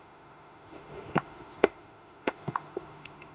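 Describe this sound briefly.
Handling noise from a handheld phone camera: scattered, irregularly spaced sharp clicks and knocks over a faint steady hiss.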